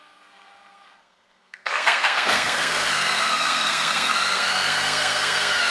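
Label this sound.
motorcycle engine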